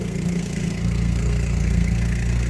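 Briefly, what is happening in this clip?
A small motor running steadily at a constant low hum, over a deep uneven rumble.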